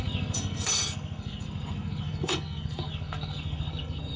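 A large pot of soup at a rolling boil, a steady low bubbling rumble, with chicks peeping over it several times a second. A metal utensil clinks against the pot about a second in, again midway and once more near the end.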